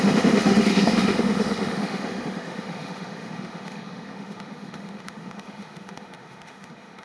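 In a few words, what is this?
freight train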